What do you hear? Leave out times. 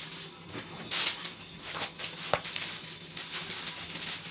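Plastic packaging rustling and crinkling as it is pulled and handled around glass serving dishes.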